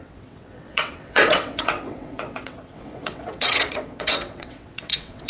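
A socket ratchet clicking in a few short bursts, with metal clinks between them, as a 10 mm tank bolt is worked loose. There are quiet pauses between the bursts, and the loudest clicks come about one and a half and three and a half seconds in.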